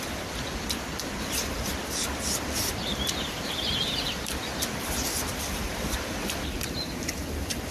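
Person eating cooked catfish by hand: soft chewing with scattered sharp mouth clicks and smacks.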